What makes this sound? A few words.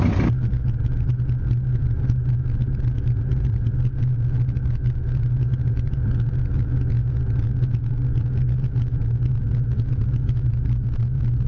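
car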